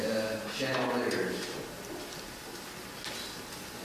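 A man speaking for about a second and a half, then quiet room tone with a single faint click about three seconds in.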